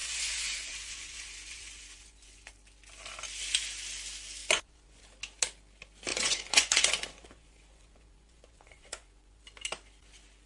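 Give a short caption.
Metal spoon clinking and scraping against a small glass jar as ingredients are spooned in.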